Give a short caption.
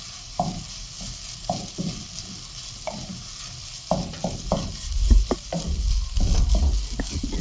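Spaghetti and sliced vegetables sizzling in a nonstick wok while a wooden spatula tosses them. A steady frying hiss runs under repeated scrapes and taps of the spatula against the pan.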